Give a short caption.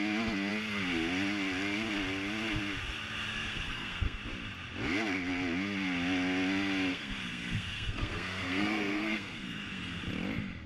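Motocross bike engine revving up and falling back again and again as the throttle is worked through corners and over jumps on a sand track.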